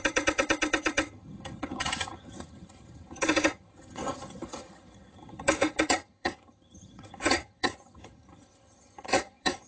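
Ratcheting torque wrench clicking rapidly for about a second and a half as it tightens the propeller nut of an outboard motor, followed by several short separate bursts of clicks as the nut is brought up to torque.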